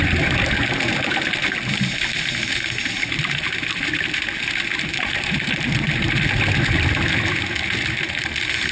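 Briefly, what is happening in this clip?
Underwater scuba sound.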